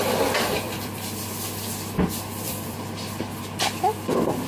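Handling noises as homemade slime is played with in the hands: a few scattered sharp clicks and pops, with a dull knock about two seconds in and the loudest click near the end, over a steady low hum.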